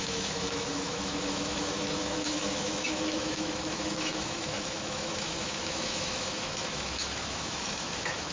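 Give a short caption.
Lamb chops sizzling on a charcoal grill grate: a steady hiss with scattered crackles and sharp clicks.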